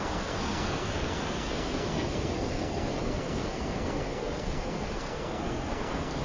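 Steady rush of ocean surf breaking and washing up a beach.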